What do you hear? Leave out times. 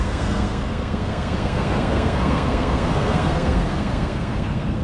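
Surf washing onto a sandy beach, with wind buffeting the microphone.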